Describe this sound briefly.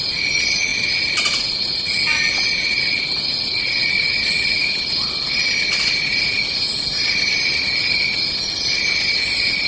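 Rainforest ambience: a dense, steady chorus of high-pitched insect calls.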